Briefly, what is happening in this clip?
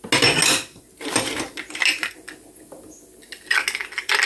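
Scattered clicks, knocks and clatters of hand food prep at a plastic blender jar: a metal hand-held lemon squeezer working, and ice cubes clattering into the jar.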